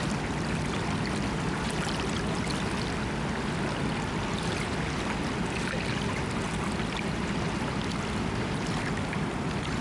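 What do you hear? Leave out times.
River water lapping and trickling against the shore, with a steady low hum underneath.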